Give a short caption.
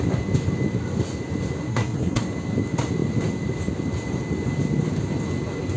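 Passenger train coach rolling slowly out of a station, a steady rumble with a few sharp clicks of wheels over rail joints, heard from beside the coach's side.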